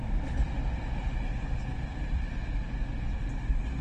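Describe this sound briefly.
Freight train of autoballaster hopper wagons rolling away on the rails, its wheel and rail noise fading as it draws off into the distance, over a steady low rumble.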